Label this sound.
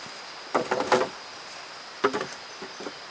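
wood knocks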